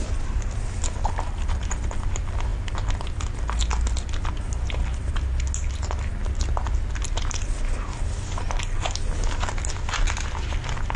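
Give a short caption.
Close-miked biting and chewing of a soft cream-filled cake, heard as many short, irregular wet mouth clicks over a steady low hum.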